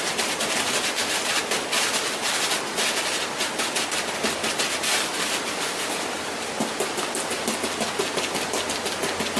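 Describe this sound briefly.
Hands patting and squeezing a soaking-wet, soapy wool felt heart in the wet-felting process: a faint, rapid run of soft wet pats and squelches.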